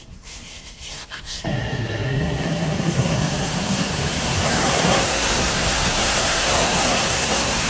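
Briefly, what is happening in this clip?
A cloth wiping a car wheel in quick repeated rubbing strokes.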